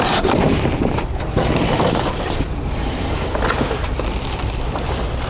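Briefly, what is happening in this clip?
Irregular clicks, knocks and clatter of a roll-out canopy's support arm being handled as the canopy is lowered by hand.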